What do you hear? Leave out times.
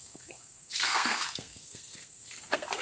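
Muddy shallow water splashing and sloshing as men wade and work their hands through it to catch fish.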